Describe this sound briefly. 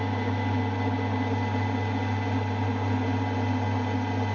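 Milling machine running with a 1/8 in end mill cutting through a small casting: a steady hum with a hiss of cutting.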